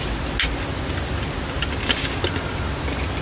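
Plastic model-kit fuselage halves clicking and ticking against each other as they are dry-fitted by hand: one sharp click about half a second in, then a few faint ticks.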